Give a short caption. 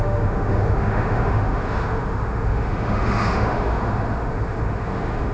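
Steady engine and tyre noise of a car driving on a city road, heard from inside the cabin.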